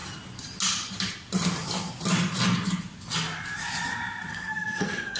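Plastic clicks and knocks as the plastic mounting frame of a concealed-cistern flush push-button plate is handled and fitted on the wall, several sharp separate clicks, the loudest about half a second in.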